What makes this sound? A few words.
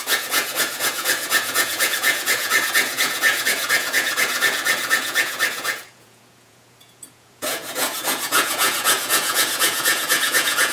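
hand saw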